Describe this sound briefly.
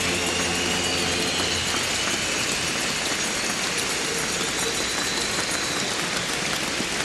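A large arena crowd applauding and cheering at length, with shrill whistles rising over the clapping.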